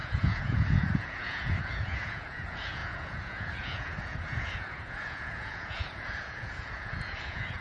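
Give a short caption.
A faint steady low hum.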